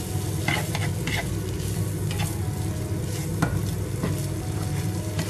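Diced ham and sliced mushrooms sizzling in melted soy butter in a non-stick frying pan while a plastic spatula stirs them. There is a steady frying hiss, with irregular scrapes and taps of the spatula against the pan about once a second.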